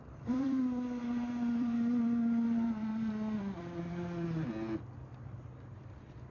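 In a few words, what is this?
RC jet ski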